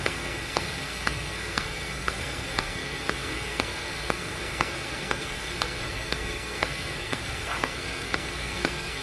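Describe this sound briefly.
Mechanized TIG welding arc hissing steadily.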